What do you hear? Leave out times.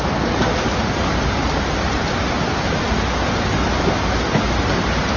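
Floodwater rushing across a race track and pouring in torrents through gaps in a trackside wall: a loud, steady rush of water.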